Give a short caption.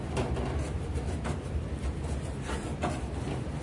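Grill brush scrubbing metal grill grates: a run of short, irregular scraping strokes cleaning off old burnt-on residue.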